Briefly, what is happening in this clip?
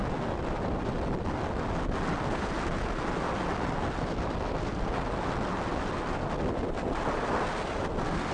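Steady loud wind rush buffeting the microphone of a camera on a motorcycle riding at highway speed, with the motorcycle's road noise underneath.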